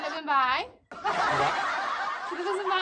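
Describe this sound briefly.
A young woman and man talking quickly and laughing.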